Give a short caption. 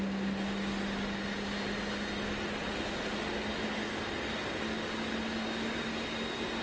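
Turbofan jet engines of a wide-body trijet freighter running steadily on the ground: a loud even rush with a thin high whine and a low hum that slowly creeps up in pitch before fading out.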